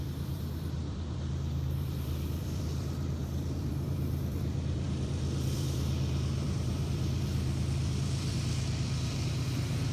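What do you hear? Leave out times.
Several diesel-electric freight locomotives running as they approach and pass close by, a loud, steady low engine drone under a rushing noise.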